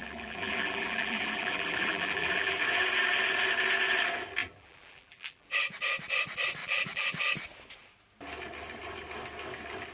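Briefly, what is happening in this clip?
Mini lathe cutting an internal acme thread in a brass nut.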